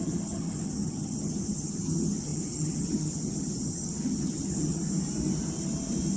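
Gotway MCM5 electric unicycle's hub motor spinning the wheel freely: pretty silent, with only a faint whine as it winds up.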